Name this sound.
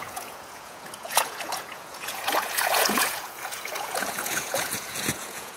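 fish splash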